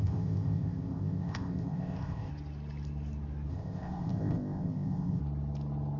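Boat's outboard motor running steadily, a little louder about four seconds in.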